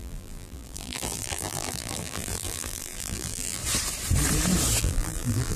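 Cardboard box being handled: dry crinkling and crackling of cardboard starting just over half a second in, with dull bumps in the second half.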